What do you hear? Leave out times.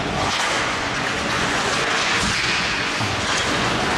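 Ice hockey play: skate blades scraping the ice and sticks clacking over a steady hiss of arena noise.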